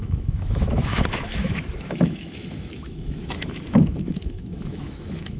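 Wind rumbling on the microphone aboard a fishing kayak, with a hissing smear about half a second in and two sharp knocks, the second and loudest about three and a half seconds in.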